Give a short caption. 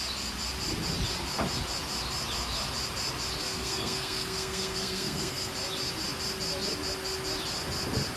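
Insects trilling steadily in a fast, even, high-pitched pulse, with a few soft knocks here and there.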